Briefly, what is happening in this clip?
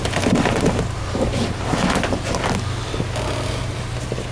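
Rubber buckle overshoe being tugged on over a work boot: irregular rubbing and creaking of rubber against the boot, with occasional knocks of the boot on the floor.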